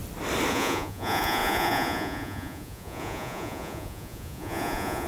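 A woman's slow, deep breathing, soft swells of breath, the loudest about a second in and another near the end, as she recovers from strenuous exercise.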